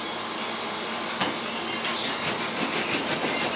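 Hand rubbing along an elk antler's beam in quick, even back-and-forth strokes, about six a second from about halfway in, while thinning out the antler's colour. A single knock comes just before the strokes begin.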